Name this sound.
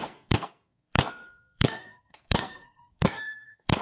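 gunshot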